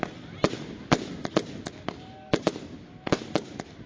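Fireworks display: about a dozen sharp bangs and cracks from bursting aerial shells, going off irregularly over a low rumble.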